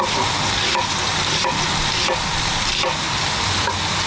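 Chef's knife cutting through a red onion and knocking on a wooden cutting board, about three cuts every two seconds. Underneath is the steady sizzle of ground beef and chicken frying on a hot grill.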